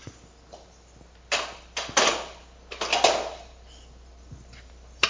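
Metal clanks and knocks from a McElroy Acrobat QuikFit fusion-machine carriage as its jaws are lifted and set onto the metal skid. The knocks are short and sharp: one after about a second and a half, a few close together around one and a half and two and a half seconds in, and one more near the end.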